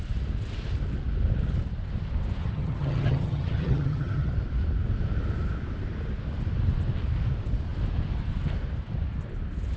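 Wind rushing over the microphone of a camera carried by a tandem paraglider in flight, a loud, steady, gusting low rumble.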